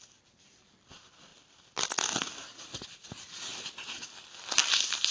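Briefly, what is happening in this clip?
Dry, unsoaked floral foam being crushed and broken by gloved fingers.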